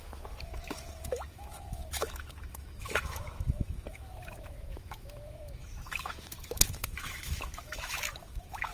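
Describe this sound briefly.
Hands sloshing and groping through muddy water in a small hole, with repeated sharp splashes and wet squelches, and a blade scraping through the wet mud. Short wavering animal calls recur faintly in the background.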